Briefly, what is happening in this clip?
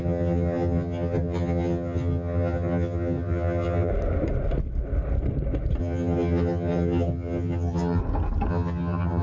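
Muffled, steady underwater rumble picked up through a GoPro's waterproof housing inside a crab trap.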